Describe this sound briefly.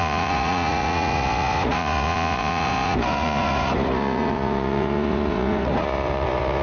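Yamaha R1's inline-four engine under way, running steadily.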